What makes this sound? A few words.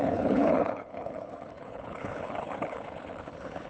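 skateboard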